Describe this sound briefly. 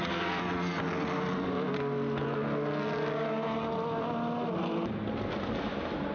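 Pilbeam MP91 prototype's 3.4-litre Willman V6 racing engine at full throttle alongside other racing prototypes. The revs climb and drop repeatedly through gear changes as the cars pass.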